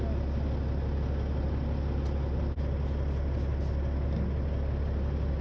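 Caterpillar C-15 diesel of a Kenworth semi idling steadily, a constant low rumble.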